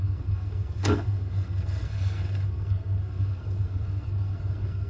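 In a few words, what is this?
drill bit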